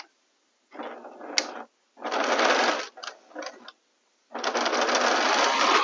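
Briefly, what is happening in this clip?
Electric domestic sewing machine stitching a seam in three runs.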